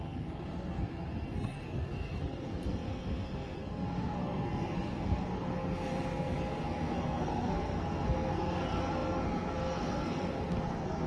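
Steady low drone of a large ferry's machinery heard on its open deck, with wind noise on the microphone. About three and a half seconds in, a steady two-tone hum joins and the drone grows slightly louder.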